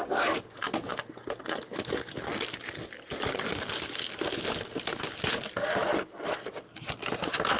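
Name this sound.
card pack wrapper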